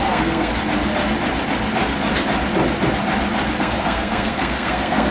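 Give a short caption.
Sawmill bandsaw machinery running.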